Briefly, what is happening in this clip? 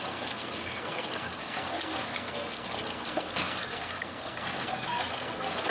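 Tap water running steadily into a steel bowl in a stainless sink as a raw squid is rubbed and rinsed by hand in it.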